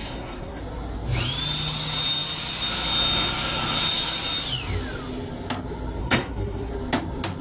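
The M7 railcar restroom's hand dryer spins up to a steady high whine with rushing air for about three seconds, then winds down. This is followed by a run of sharp plastic clicks and knocks as the toilet seat lid is handled, over a low steady rumble.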